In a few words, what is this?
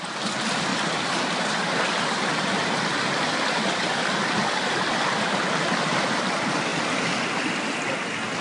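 stream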